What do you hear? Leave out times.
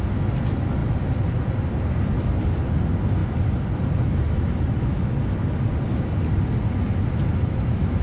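Tokaido Shinkansen bullet train running at speed, heard from inside the passenger car: a steady low rumble and rush of running noise, with a few faint clicks.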